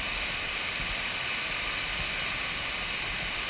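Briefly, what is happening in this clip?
Steady rush of river water pouring over a weir and through a fish pass.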